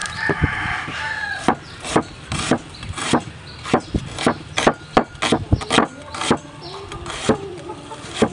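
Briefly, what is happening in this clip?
Cleaver chopping red onion on a wooden cutting board.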